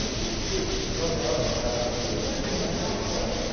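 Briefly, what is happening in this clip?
Hand sanding a wall.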